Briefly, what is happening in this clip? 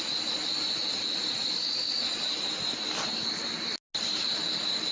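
Night chorus of crickets: a loud, steady, high-pitched trill.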